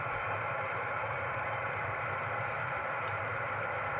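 Amateur radio receiver hissing from its speaker between transmissions: steady band static in the narrow voice passband, with a low hum underneath.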